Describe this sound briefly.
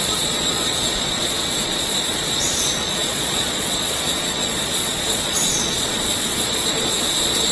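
A chorus of Bornean rainforest insects: a high-pitched, steady trilling with a regular pulse.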